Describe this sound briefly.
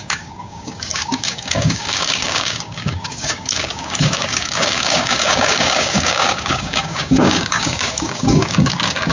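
Packaging being handled while unboxing a soundbar: plastic wrap crinkling and tearing, with irregular rustles and knocks of cardboard.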